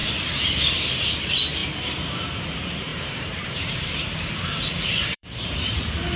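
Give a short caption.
A flock of caged small parrots chattering and chirping in a steady high-pitched din.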